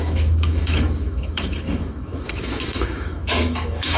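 Small sharp clicks and snips of hand pliers working on the copper cores of a multicore control cable, stripping the insulation: about half a dozen irregular clicks, the sharpest about four seconds in. A low steady hum runs underneath.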